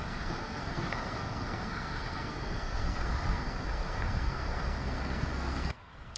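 Wind buffeting the microphone: a steady, fluttering rumble of noise that cuts off suddenly about six seconds in, leaving a much quieter background with a single sharp click.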